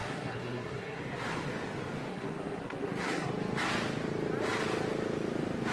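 Narrow-gauge sugar-mill steam locomotive working slowly, its exhaust chuffing about once a second with uneven beats. A faint steady tone sounds in the middle.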